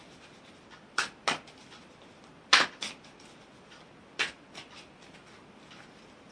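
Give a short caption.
Tarot cards handled while a card is drawn: a few short, soft card clicks, mostly in pairs, with near silence between them.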